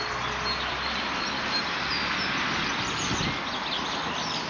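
Outdoor ambience: small birds chirping faintly and intermittently over a steady low rumble.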